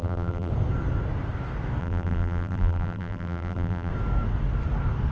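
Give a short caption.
Steady low rumble of diesel semi-truck engines running in a truck-stop lot.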